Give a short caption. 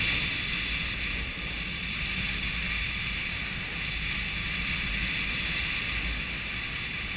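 Snowboard sliding and carving over packed, groomed snow, a continuous scraping hiss that swells and eases through the turns, mixed with wind buffeting the action camera's microphone.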